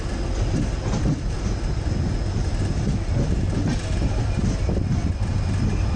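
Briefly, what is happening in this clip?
Train wheels rolling over rail joints.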